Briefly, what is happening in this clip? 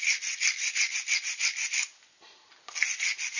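Quick back-and-forth rasping strokes of abrasive scrubbing corrosion off copper battery cable lugs, finished with sandpaper.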